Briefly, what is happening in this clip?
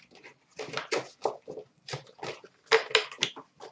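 Cardboard hockey-card box being opened and its packs pulled out and torn open: irregular bursts of cardboard scraping, wrapper crinkling and tearing, with short pauses between them.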